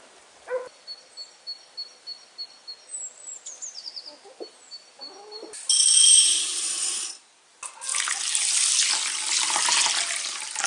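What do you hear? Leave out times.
Kitchen sounds in turn.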